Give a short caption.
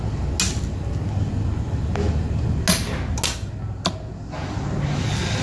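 Pen-type jewelry spot welder firing on brass: a series of about seven sharp, short snaps at irregular intervals, each one a weld discharge.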